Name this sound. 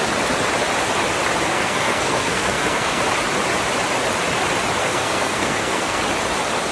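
river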